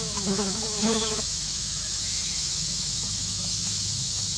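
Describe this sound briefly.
Insects buzzing steadily and high, over a low steady hum.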